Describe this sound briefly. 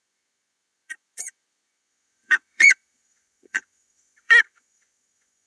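Buff-necked ibises calling: about ten short, loud calls, many in quick pairs, with silence between.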